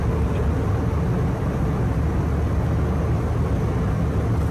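Airliner cabin noise: a steady, loud, low drone of engines and rushing air.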